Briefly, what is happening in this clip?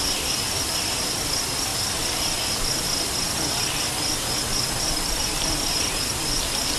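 An insect trilling steadily at a high pitch in a fast, even pulse.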